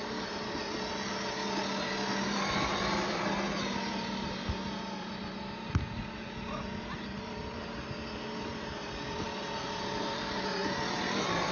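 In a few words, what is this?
motor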